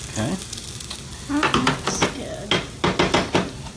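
Hot frying oil sizzling faintly in the pan just after the heat is turned off. A quick run of sharp clicks and taps comes in the middle as the fried fish is handled.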